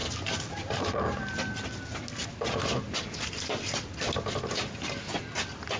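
Wet squelching, smacking and clicking of hands rubbing spice marinade into a whole fish in an aluminium bowl, in irregular short strokes.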